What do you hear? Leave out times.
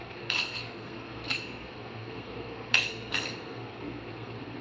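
A spoon clinks against a dish a handful of times, some strikes in quick pairs, as ground spices are added to a falafel mixture. A low steady hum runs underneath.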